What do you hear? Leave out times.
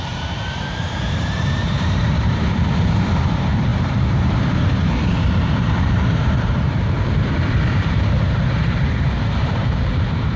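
Jet airliner engines.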